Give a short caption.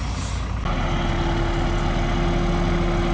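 Heavy diesel engine of earthmoving machinery running steadily.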